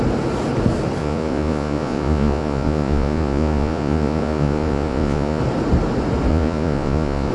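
A car being driven: a steady low rumble of road, tyre and engine noise, with no distinct events.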